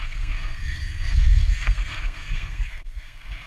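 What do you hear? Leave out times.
Wind rumble and handling noise on the camera's microphone.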